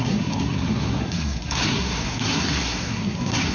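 Boss Hoss motorcycle's V8 engine idling with a steady low rumble, then blipped four times on the throttle from about one and a half seconds in, each rev rising and falling quickly back to idle.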